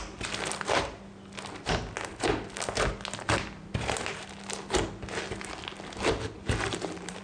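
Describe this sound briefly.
Thick white slime mixed with small coloured beads being squeezed, pulled apart and stretched by hand: dense, irregular sticky crackling and clicking.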